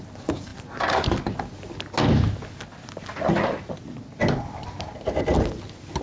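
A series of heavy knocks and thuds, roughly a second apart, the loudest a little before the middle.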